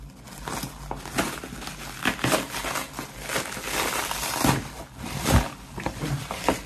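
Plastic bubble wrap being unwrapped and crumpled by hand: dense crinkling with many sharp crackles, loudest around four and a half seconds in.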